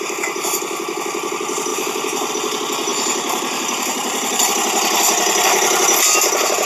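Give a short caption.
Small utility-vehicle engine running steadily while driving along a farm track.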